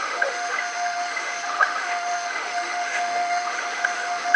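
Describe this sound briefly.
Several steady high tones held together without change, over an even hiss like running water.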